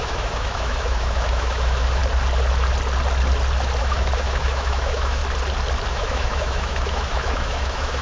Birkdale St, Los Angeles, CA, USA - Taylor Yard Bridge Construction
Recording captured along the west bank of the LA River as construction of the Taylor Yard Bridge begins for the morning.
Los Angeles County, California, United States of America